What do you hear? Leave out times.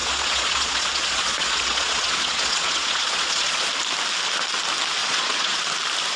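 Steady rain: an even hiss dotted with many small drop ticks.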